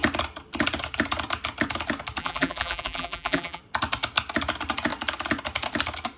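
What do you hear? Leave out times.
Fast continuous typing on Zeal Clickiez switches in clicky mode, mounted in a plastic-cased, tray-mount BBOX60 keyboard with an FR4 plate and KAT PBT keycaps.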